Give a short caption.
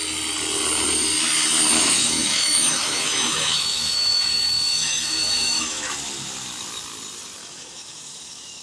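Align T-Rex 550L electric RC helicopter running loud, its motor whining and rotor blades whooshing as it comes in and lands.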